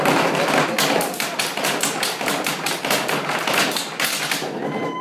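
Stage table percussion: performers drumming on a tabletop with their hands and handheld objects, a fast run of sharp taps and knocks that thins out toward the end.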